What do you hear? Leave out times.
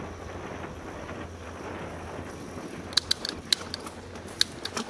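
Wind buffeting the microphone and tyre noise from a bicycle riding along a paved towpath, as a steady rush.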